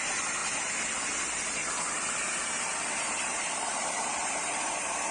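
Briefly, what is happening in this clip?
CNC plasma cutter torch cutting steel plate: a loud, steady high hiss of the plasma arc over a rougher rushing noise.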